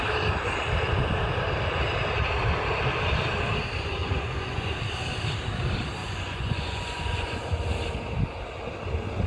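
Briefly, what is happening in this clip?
Boeing 787 Dreamliner's jet engines running at taxi power: a steady whine and rush over a low rumble.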